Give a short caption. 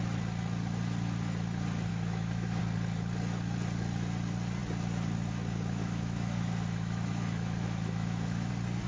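Allis-Chalmers B tractor's four-cylinder engine running steadily while the tractor is driven.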